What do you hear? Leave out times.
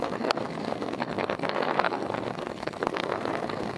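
Wind buffeting the camera microphone: a steady rushing with irregular gusty thumps and crackles.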